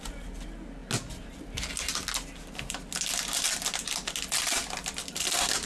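A foil trading-card pack wrapper is crinkled and torn open by hand. A dense run of sharp crackles builds through the middle, with the loudest rip a little past five seconds in.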